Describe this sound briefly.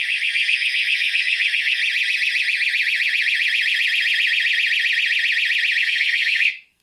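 Built-in alarm siren of a HomeSafe motion-activated auto dialer, set off by movement in front of its sensor.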